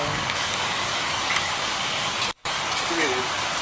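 Steady background hiss with faint voices. The sound drops out briefly about two and a half seconds in.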